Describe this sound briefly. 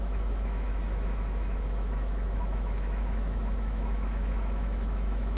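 Steady low engine and road rumble heard inside a vehicle's cabin as it drives along a paved road.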